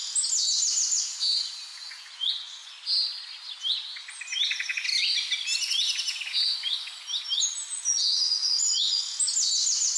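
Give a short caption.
Songbirds singing: a busy, unbroken run of high chirps and rapid trills.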